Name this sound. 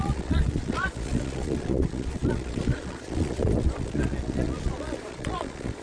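wind noise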